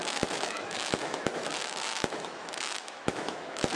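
Fireworks going off: irregular sharp bangs, roughly two a second, over a continuous crackling hiss.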